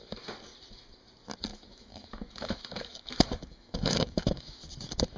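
Handling noise from a camera being moved and set down on a box: irregular knocks, taps and rustles, with one sharp knock about three and a half seconds in and a thicker cluster of bumps after it.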